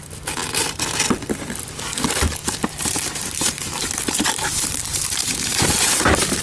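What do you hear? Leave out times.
Clear plastic packaging crinkling and tearing as it is pulled off a plastic toy carrying case, with irregular crackles and sharp clicks of the plastic being handled.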